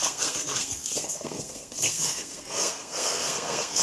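Beer bottles and packing material being handled in a cardboard box: faint, irregular rustling with light knocks.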